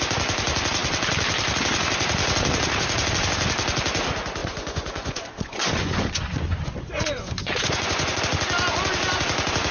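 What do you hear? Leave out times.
Sustained automatic gunfire.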